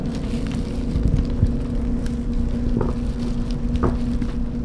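Food sizzling and crackling in hot oil over a steady low hum of kitchen equipment, with a couple of brief utensil clinks about three and four seconds in.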